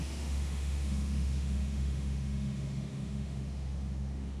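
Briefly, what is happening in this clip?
A vehicle engine running steadily with a low hum, under the steady hiss of traffic on a wet road.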